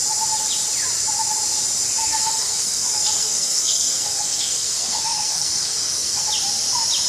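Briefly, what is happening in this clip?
Outdoor insect chorus: a steady high-pitched buzz.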